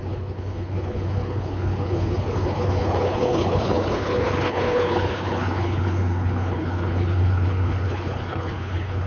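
JNR 12- and 14-series passenger coaches rolling slowly past as the train pulls out: a steady low hum and rumble from the wheels and underfloor equipment, swelling in the middle as the cars go by.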